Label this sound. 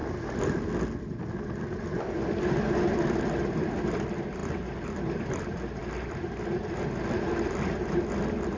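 bicycle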